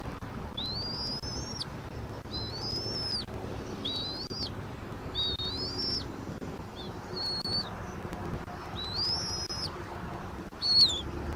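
Bald eagle calling: a series of about seven high, thin whistled notes, each slurring up and then holding, about one every second and a half.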